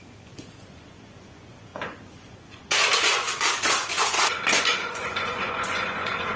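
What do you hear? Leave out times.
A batch of marbles rolling and clattering down the wavy grooves of a wooden HABA marble-run slope, clicking against the wood and each other. It comes in two long stretches of dense rattling with a short pause between, after a few single clicks.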